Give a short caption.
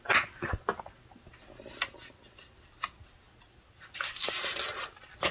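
Paper instruction booklet being handled and its pages turned: a few sharp paper clicks and crinkles.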